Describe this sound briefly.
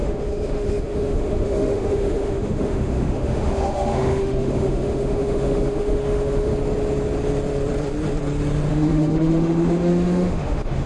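Motorcycle engine running under way, heard from the rider's helmet with steady wind rush.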